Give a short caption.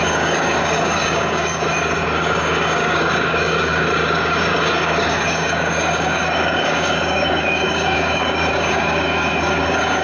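Truck-mounted borewell drilling rig running while drilling, a loud steady mechanical din with several steady high tones over it and no breaks.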